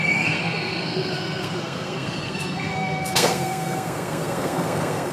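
Toronto subway train heard from inside the car: a steady low rumble with high, thin wheel squeals through the first half and a single sharp clack about three seconds in.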